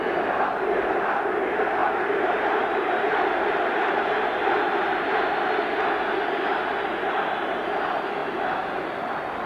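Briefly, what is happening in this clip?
Large football stadium crowd singing and chanting together, loud and sustained, right after a near-miss by the home side late in the match.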